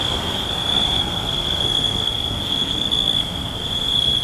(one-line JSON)
{"title": "Orhei Vechi, Moldova - The Cricket Symphony at Old Orhei", "date": "2018-09-28 20:00:00", "description": "It was at the end of the summer and it started to get cold after the sunset. The recording was done with a Zoom H6 and 2 microphones: Zoom SSH-6 (Shotgun mic) that was hiding in the bushes with the crickets and Shure Sm58 (Omnidirectional mic) some meters away. This is a raw version of the recording. Thank you!", "latitude": "47.31", "longitude": "28.96", "altitude": "118", "timezone": "Europe/Chisinau"}